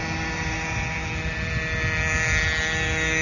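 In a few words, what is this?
RC boat engine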